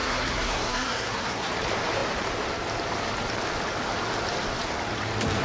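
Steady rushing wash of water and engine noise from a Riva Domino 88 motor yacht passing close by.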